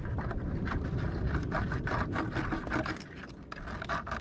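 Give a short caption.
Close-up rustling and scraping of a cast net's mesh being handled to free a blue crab over a plastic bucket, full of small clicks.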